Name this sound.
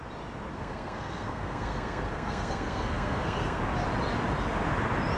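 traffic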